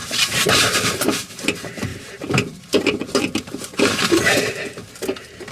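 Screwdriver clicking and scraping against a very tight oven-element screw in the oven's sheet-metal back panel. Irregular metallic clicks and scrapes as the tip slips and bites on the seized screw, which will not turn.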